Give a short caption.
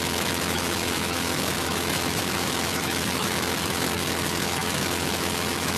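Engine of the MudSkipper ground-effect craft running steadily at cruise, a constant drone over a loud, even hiss of rushing air and water.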